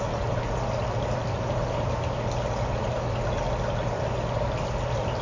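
Aquarium filter's outflow splashing and trickling steadily into the tank water, over a low steady hum.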